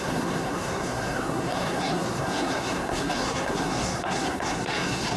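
Chalk writing on a blackboard: steady scratching strokes, with a few sharp taps of the chalk against the board about four to four and a half seconds in.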